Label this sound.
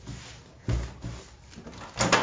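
desk objects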